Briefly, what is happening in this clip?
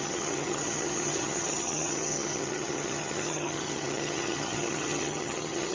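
Oxy-fuel gas cutting torch hissing steadily as its oxygen jet burns holes through a steel plate, with a steady low tone underneath.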